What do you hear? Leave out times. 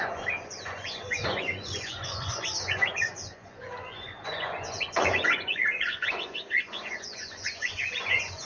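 Many aviary birds chirping and singing at once, a dense chorus of quick, high calls overlapping without a break, swelling and dipping with a few brief lulls.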